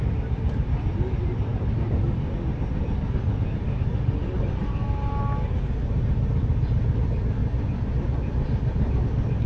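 Steady low rumble of the 12056 Dehradun Jan Shatabdi passenger train running along the line, heard from on board. A brief faint two-note tone sounds about five seconds in.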